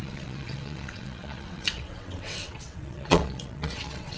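Fingers mixing rice and curry on a steel plate, with faint scattered clicks and one sharp knock about three seconds in, over a steady low hum.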